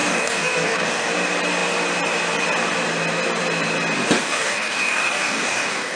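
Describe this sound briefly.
A Dyson DC65 Animal upright vacuum runs steadily with a high whine.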